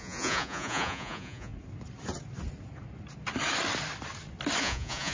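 Snow shovel scraping and scooping packed snow in a series of separate strokes, the loudest about three and a half and four and a half seconds in.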